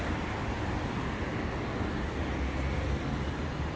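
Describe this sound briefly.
Steady city road traffic: cars and vans passing through a busy intersection, with a continuous low rumble of engines and tyres.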